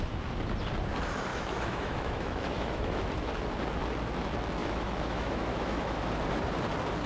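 Steady rain falling, an even hiss, with wind rumbling on the microphone.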